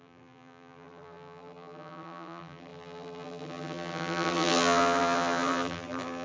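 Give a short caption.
A 2020 Triumph Street Triple RS's 765 cc inline three-cylinder engine with an Akrapovic exhaust, accelerating hard through the gears as the bike approaches. The note climbs in pitch, with short breaks at each upshift.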